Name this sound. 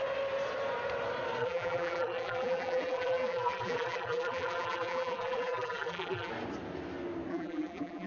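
race car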